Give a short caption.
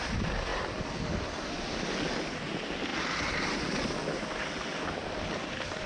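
Wind rushing over the microphone during a downhill run, with the hiss and scrape of edges sliding on packed snow.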